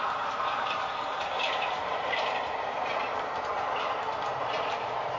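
An OO gauge model freight train, hauled by a Heljan Class 33 diesel, rolling past on track: a steady running whir, with irregular clicks as the wagons' wheels pass over rail joints and pointwork.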